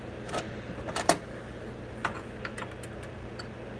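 Scattered light clicks and taps of fingers and plastic parts on a Stihl MS 261 C-M chainsaw's housing, engine off, as a hand reaches behind the rear handle for the plastic winter/summer air shutter. The loudest is a sharp click about a second and a quarter in.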